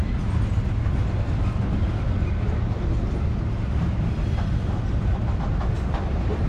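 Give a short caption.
Norfolk Southern manifest freight train rolling past: a steady rumble of cars going by, with wheels clicking over the rail joints.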